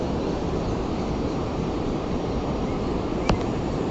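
Riverside outdoor ambience: a steady rushing noise, with a few short high chirps of birds or insects and one sharp click just before the end.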